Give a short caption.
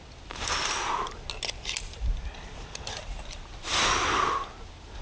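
A lead climber's heavy breathing close to the microphone.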